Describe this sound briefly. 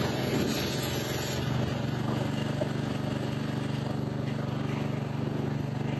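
Pressure washer running steadily, its lance spraying water onto the steel end of a tanker.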